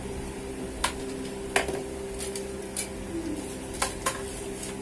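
Several sharp clicks and clacks of a ring light's tripod stand being handled and its parts fitted together, spread irregularly through a few seconds, over a steady low hum.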